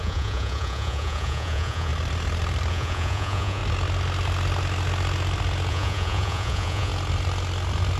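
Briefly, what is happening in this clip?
Sonalika 745 tractor's three-cylinder diesel engine running steadily under load while pulling a disc harrow through ploughed soil, a strong low drone.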